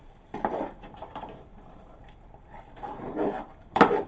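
A metal spoon stirring thick soup in a metal pot, scraping and clattering against the pot's side in irregular strokes, with one sharp knock of the spoon on the pot about four seconds in.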